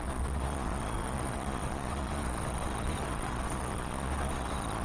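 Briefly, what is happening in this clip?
Steady outdoor night ambience: a low rumble and hiss of distant city traffic.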